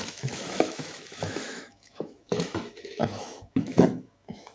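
Plastic wrapping crinkling and rustling as it is handled: a steady rustle for about two seconds, then several short separate crinkles.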